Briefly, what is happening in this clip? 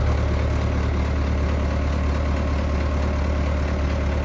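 Fiat-Allis backhoe loader's diesel engine idling steadily.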